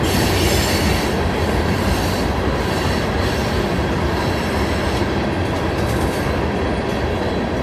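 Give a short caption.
A train rolling past close by, running steadily with rapid clicking from the wheels.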